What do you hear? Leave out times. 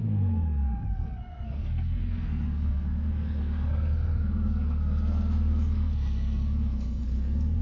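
Two race cars at full throttle, a turbocharged all-wheel-drive Honda Civic and a Mitsubishi Lancer Evolution, pulling away.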